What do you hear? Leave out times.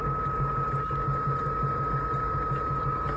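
A furnace condensate pump's small electric motor running steadily, a constant high whine over a low pulsing hum, as it pumps the hot water out of its reservoir. The new pump is working, and the water is getting out through the drain line.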